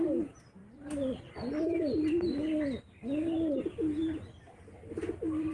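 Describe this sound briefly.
Pigeons cooing in repeated bursts of low, rolling calls, with now and then a flutter of wings. Small birds chirp faintly in the background.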